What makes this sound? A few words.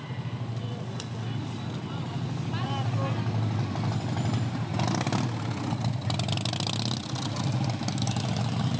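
motorcycle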